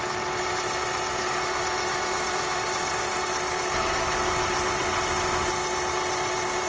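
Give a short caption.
Reverse-osmosis watermaker's pump running steadily on a test run, a constant motor tone with hiss, just after a faulty non-return valve that let reject water mix back into the fresh water was replaced.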